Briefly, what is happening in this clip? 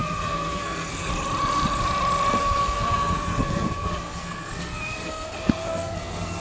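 Electric motor and gearbox whine of a radio-controlled scale crawler truck, its pitch rising and falling with the throttle as it climbs.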